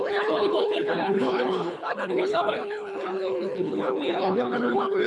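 A crowd of voices talking and calling out over one another, with one voice holding a long, steady wailing cry through much of it: the grief of the family as the body is brought in.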